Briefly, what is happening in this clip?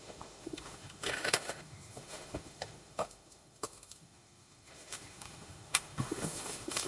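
Gear being handled while packing up inside a camper van: rustling of fabric and bags, with scattered light knocks and clatters as items are picked up and set down.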